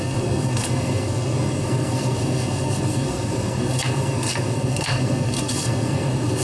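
Kitchen knife dicing onion on a wooden cutting board: a handful of sharp, irregularly spaced knocks of the blade on the board, over a steady low hum.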